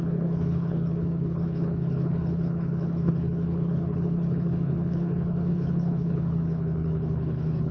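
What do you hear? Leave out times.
Magni M16 gyrocopter's engine and pusher propeller droning steadily in cruise flight, heard from the open cockpit.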